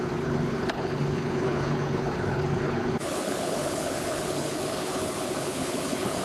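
A cheese-wheel rotating machine runs with a steady hum as a Parmigiano Reggiano wheel spins between its rollers. A little over two and a half seconds in, the sound switches abruptly to a steadier, fuller rushing hiss: a gas torch flame played on the spinning rind, over the machine.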